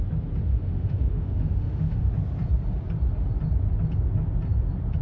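Steady low rumble of a car's road and engine noise, heard from inside the moving car.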